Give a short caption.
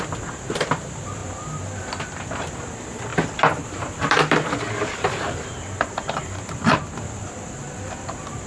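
Scattered light clicks and knocks.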